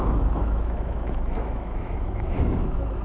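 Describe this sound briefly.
Yamaha R1 inline-four motorcycle engine running low and steady while the bike rolls slowly.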